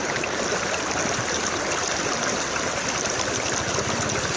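Steady rushing and sloshing of deep floodwater as people wade through it.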